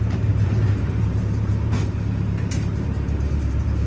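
Small passenger ferry's engine running with a steady low drone, with a few faint knocks on the deck.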